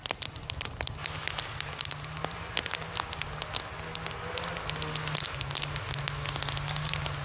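Campfire of dry sticks crackling, with sharp snaps and pops at irregular intervals over a steady low rumble.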